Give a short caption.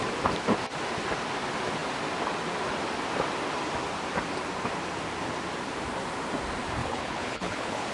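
Waterfall rushing steadily, slowly getting quieter.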